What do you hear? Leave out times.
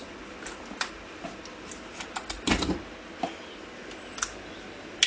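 Irregular plastic clicks and knocks from handling an extension lead and pushing mains plugs into it, with several louder clatters spread through.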